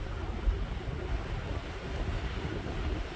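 Strong wind buffeting the microphone in gusts, a loud, uneven low rumble.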